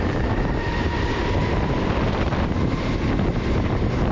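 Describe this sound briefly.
Rental go-kart engine running hard through a lap under a constant loud roar.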